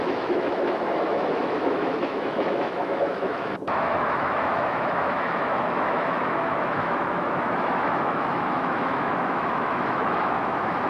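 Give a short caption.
Amtrak passenger train passing.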